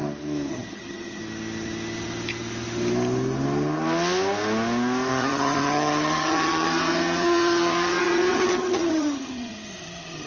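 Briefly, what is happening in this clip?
Hyundai Genesis Coupe race car engine on a chassis dynamometer.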